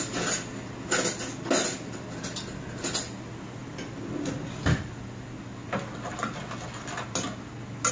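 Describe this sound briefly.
Cutlery clinking against small ceramic and steel bowls as dry seasonings are mixed and dishes are moved on a steel counter.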